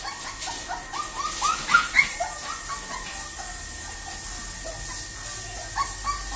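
Puppy whining at a barred gate to be let outside: short, high-pitched whimpering cries in quick runs. Two louder cries come about two seconds in, and the cries grow sparser after that.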